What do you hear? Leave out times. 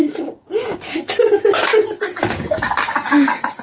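A boy making short wordless vocal sounds and exclamations.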